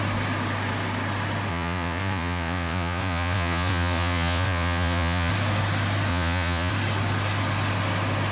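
Steady hiss with a constant low hum beneath it, from a gas cooker where a pan of chicken and bottle-gourd curry is simmering.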